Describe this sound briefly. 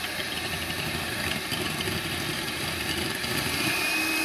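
Electric hand mixer running, its beaters whipping butter in a glass bowl.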